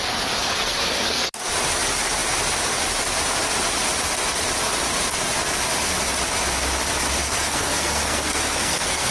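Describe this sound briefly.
Steady rain falling on wet concrete and puddles.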